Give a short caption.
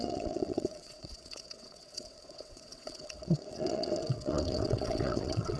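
Water recorded underwater.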